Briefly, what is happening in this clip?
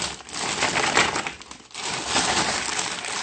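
Clear plastic packaging bag crinkling as hands squeeze, rub and open it around a set of plastic toy kitchen pieces. The crinkling is continuous, with a few brief pauses.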